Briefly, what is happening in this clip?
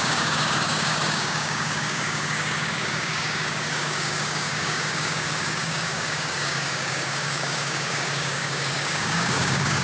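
Ford F-250's 5.4-litre V8 running steadily as the truck drives through deep floodwater and hail slush, with the rushing wash of water against the truck.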